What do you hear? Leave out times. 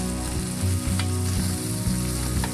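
Salmon fillets frying in butter in a grill pan: a steady sizzle, with a few light clicks as a spoon bastes them with the hot butter.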